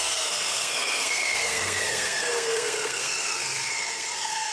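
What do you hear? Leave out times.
Miter saw's motor and blade spinning down after the trigger is released.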